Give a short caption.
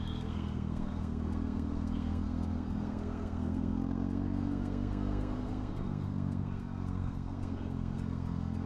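Hero Xpulse 200's single-cylinder engine running while the motorcycle is ridden, its pitch rising and falling a little with the throttle.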